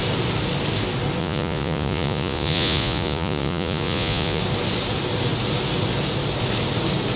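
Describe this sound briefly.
Cubes of wagyu beef sizzling steadily on a hot teppanyaki steel griddle as they are cut and turned.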